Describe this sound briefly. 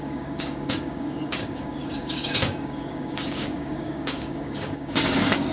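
Electric arc welding on iron bars.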